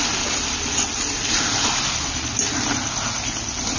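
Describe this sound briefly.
Chicken and potato curry sizzling in a metal karahi as a metal spatula stirs and turns it, with scrapes and sharp clinks of the spatula against the pan now and then.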